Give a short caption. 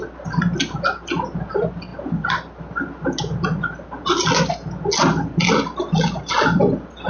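A person chewing crunchy shrimp crackers.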